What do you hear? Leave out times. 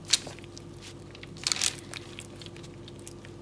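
Chef's knife slicing through a raw chicken breast on a paper towel: faint, scattered crisp cutting sounds.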